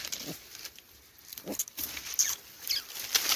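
Puppies giving two short whimpering cries, about half a second in and again about one and a half seconds in, over a crackling rustle of dry leaves and twigs.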